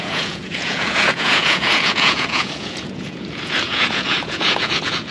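Irregular scraping and crackling rustle.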